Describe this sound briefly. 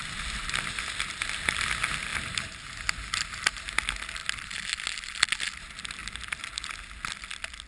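Snowboard sliding through deep powder snow.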